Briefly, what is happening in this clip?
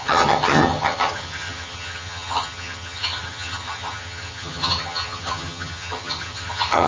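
Rattandeep tin pop-pop speed boat running on the water, its steam engine giving a faint, fast ticking.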